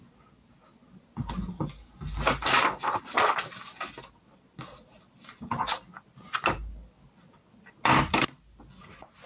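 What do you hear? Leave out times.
Scattered handling sounds close to the microphone: short knocks and rustles as things are moved about on a desk.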